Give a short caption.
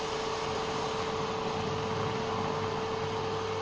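Induction cooktop running, its cooling fan giving a steady whirring hum with a constant mid-pitched tone.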